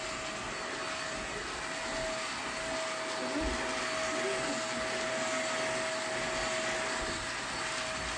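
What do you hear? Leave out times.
iwoly V600 corded stick vacuum running steadily, its small brush attachment working over sofa upholstery: an even rush of suction air with a steady motor whine.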